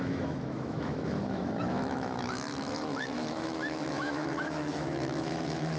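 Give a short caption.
Several motocross bike engines running hard and overlapping, their pitch rising and falling as the bikes accelerate and slow around the course.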